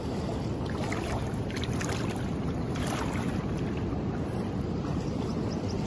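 Steady low rushing of river water running below a falls, with a few faint light splashes about a second or two in.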